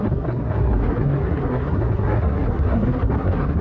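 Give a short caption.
Wind rushing over a phone microphone.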